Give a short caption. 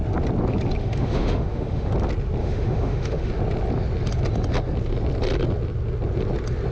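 Wind buffeting a moving action camera's microphone: a steady low rumble.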